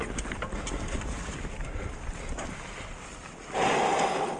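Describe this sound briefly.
Retro downhill mountain bike riding fast down a leaf-covered dirt trail: tyres rolling over dirt and fallen leaves, with the bike knocking and rattling over bumps and wind on the microphone.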